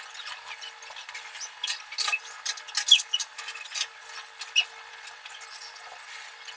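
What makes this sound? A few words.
pen on paper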